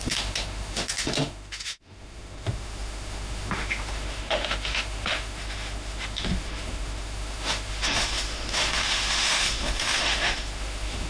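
Plastic protective film crinkling as it is peeled off a vinyl-wrapped MDF sign. Then a cloth rubs over the board, with a few light knocks of plastic bottles being picked up and set down.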